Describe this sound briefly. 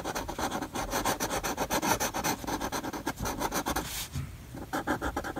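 Felt-tip marker scribbling on card in fast back-and-forth colouring strokes, stopping briefly a few times as the pen is lifted.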